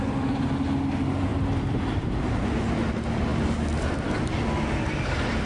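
A motor running steadily: a continuous low rumble with a hum that shifts slightly in pitch.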